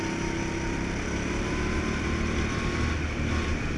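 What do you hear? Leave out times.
Go-kart engine heard from the driver's seat, running hard through a lap: its pitch climbs along the straights and drops several times as the kart slows for corners.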